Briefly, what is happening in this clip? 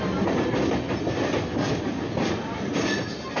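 Indian Railways express train running: a steady rumble with wheels clattering over rail joints, and short high metallic wheel squeals now and then.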